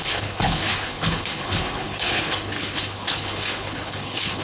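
Hands kneading soft cold porcelain dough of glue and cornstarch on a cream-greased glass board: faint, irregular squishes and sticky clicks as the still slightly tacky paste pulls off the palms.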